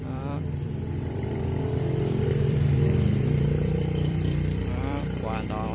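A motor vehicle's engine hum swells to a peak about two and a half seconds in and then fades, as a vehicle passes by.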